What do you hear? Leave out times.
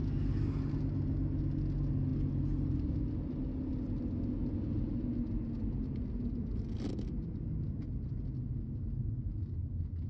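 Car engine running, heard from inside the cabin, held at steady revs under the accelerator with small steps in pitch.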